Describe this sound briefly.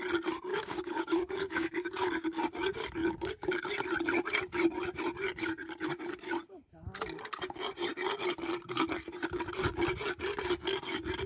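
Equine dental hand float rasping a horse's molars, filing down the sharp edges in rapid, even back-and-forth strokes.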